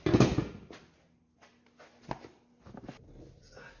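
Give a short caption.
Knocks and clunks of a freshly welded steel angle piece being picked up and handled on a wooden workbench, with footsteps.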